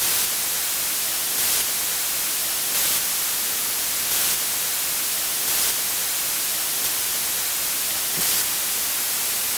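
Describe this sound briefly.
Loud, steady static hiss from the recording.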